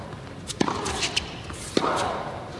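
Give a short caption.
A long tennis rally.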